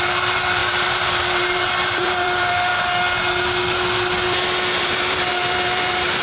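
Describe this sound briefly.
An electric power tool's motor running steadily with a whine.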